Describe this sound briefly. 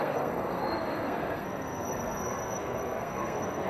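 Steady rumble of passing vehicles.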